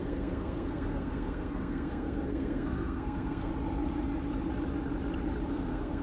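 Pickup truck engine running steadily at low revs as the truck creeps across a lot.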